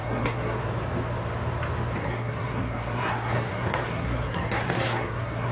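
Classroom room tone: a steady low hum with scattered small clicks and rustles of children working with pencils and paper at their desks, and one sharper click about three and a half seconds in.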